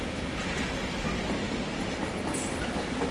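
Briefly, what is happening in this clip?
Freight train passing through the station.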